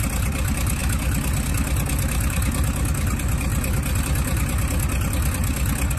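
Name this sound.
aircraft engine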